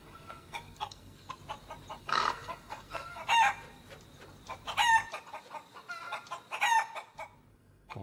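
Chickens clucking: four short calls, each falling in pitch, a second or so apart, over a scatter of faint clicks.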